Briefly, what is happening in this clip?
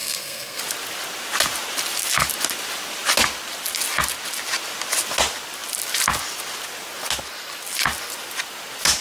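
A lump of wet clay slammed down again and again onto a flat stone as it is kneaded to prepare it for pottery.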